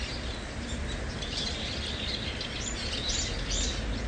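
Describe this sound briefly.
Small birds chirping, many short high chirps in quick clusters throughout, over a steady low background rumble.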